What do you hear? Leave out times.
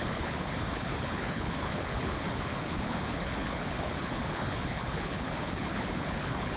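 Waterfall pouring down a rock face into a plunge pool: a steady, unbroken rush of falling water.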